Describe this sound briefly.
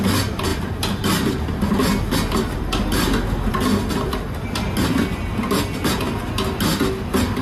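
Metal spoon clicking and scraping against a stainless steel food pan as food is stirred and scooped, in quick irregular ticks, with a low background murmur underneath.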